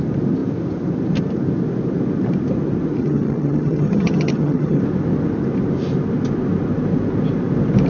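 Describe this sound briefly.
Steady car engine and road noise heard from inside the cabin while driving, with a few faint clicks scattered through it.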